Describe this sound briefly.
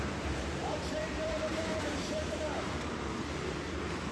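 Several motocross bikes racing on an indoor dirt track: a continuous loud wash of engine noise, with short rising and falling revs as riders accelerate and back off.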